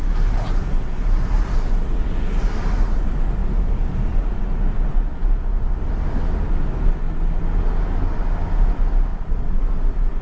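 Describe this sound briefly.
Taxi driving slowly along a city street.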